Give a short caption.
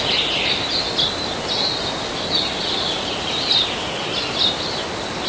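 Small birds chirping and twittering, quick high calls following one another almost without pause, over a faint steady hiss.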